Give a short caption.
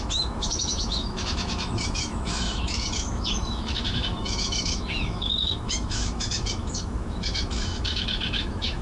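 Wild birds chirping and calling throughout, in many short notes, quick runs of notes and fast falling whistles, over a steady low rumble.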